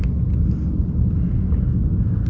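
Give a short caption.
Steady low wind rumble on the microphone on open water, with a couple of short hisses and a few small clicks from handling on the kayak.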